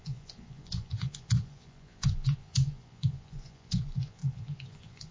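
Typing on a computer keyboard: an irregular run of keystrokes, with one louder keystroke about a second in.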